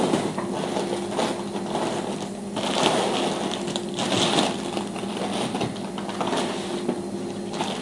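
Packaging crinkling and rustling in irregular bursts as a fabric shoe organizer is unwrapped and handled.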